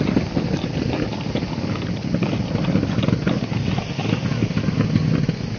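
Outdoor ambience of people in an open square: indistinct voices and general bustle, with a steady low rumble of wind on the microphone.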